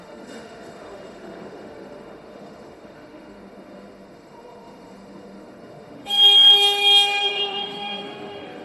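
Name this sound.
buzzer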